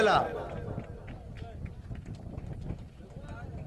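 A man's loud, drawn-out call trails off in the first half second. After that there is faint outdoor background with distant, indistinct voices.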